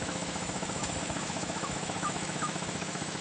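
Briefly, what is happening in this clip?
Swamp ambience: a steady high-pitched insect drone.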